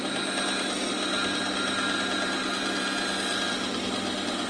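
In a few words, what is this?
bandsaw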